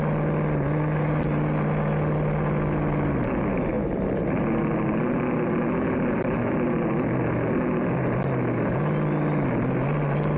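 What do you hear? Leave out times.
Engine-like drone from the RC rig, running steadily at a low pitch and dipping briefly several times, over a steady rushing noise as it drives along.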